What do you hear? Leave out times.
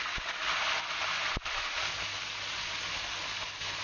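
Two whole carp deep-frying in hot oil in a stainless steel wok.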